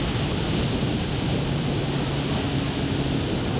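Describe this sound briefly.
Surf breaking on a rocky shore, with wind buffeting the microphone.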